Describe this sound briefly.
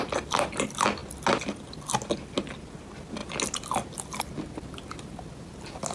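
Close-up bites and chewing of crisp brown tubes with a cream filling: sharp crunches snapping in quick clusters, with quieter pauses of chewing between them.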